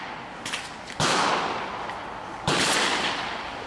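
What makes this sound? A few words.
rifle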